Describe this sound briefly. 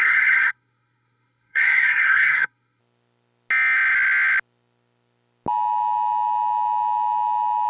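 Emergency Alert System tones.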